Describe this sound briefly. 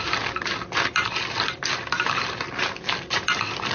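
A spoon stirring and tossing shishito peppers in a pan, with dense clicking and scraping.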